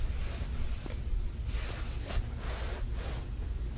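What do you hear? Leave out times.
Fabric rustling and handling of the recording phone against bedding, with half a dozen sharp clicks or knocks scattered through, over a steady low hum.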